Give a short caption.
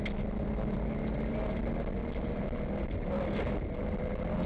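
Volvo 240 rally car's engine running hard, heard from inside the cabin over loud gravel road noise from the tyres. Its strong steady note fades for a stretch and comes back as the load changes.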